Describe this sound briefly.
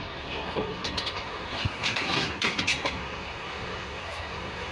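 Steel utensils clinking and scraping against a steel pot.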